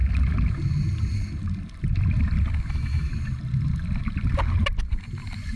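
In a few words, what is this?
scuba regulator bubbles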